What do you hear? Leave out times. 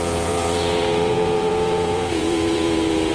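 Honda CBR250RR parallel-twin engine running through an R9 GP aftermarket exhaust while riding at fairly steady revs.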